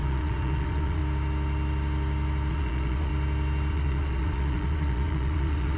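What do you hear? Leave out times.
Dump truck's diesel engine idling with a steady, unchanging drone.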